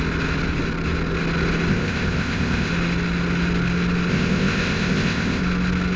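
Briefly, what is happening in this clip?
De Tomaso Pantera's 351 Cleveland V8 running steadily at cruising speed, heard from outside the car with wind and road noise.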